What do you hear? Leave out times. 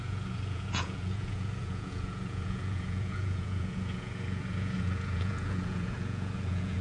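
A boxer–beagle mix dog panting, over a steady low hum, with a couple of sharp clicks.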